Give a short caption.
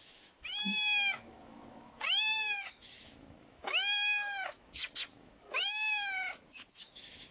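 A kitten meowing repeatedly.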